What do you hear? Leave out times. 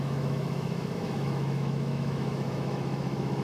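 Engines of vintage military vehicles driving past in procession, a steady low engine hum that dips briefly now and then.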